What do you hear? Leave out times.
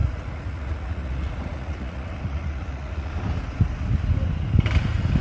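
Street noise.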